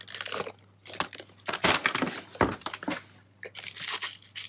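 Thin plastic wrapper crinkling and tearing in short, irregular bursts as a drinking straw is unwrapped.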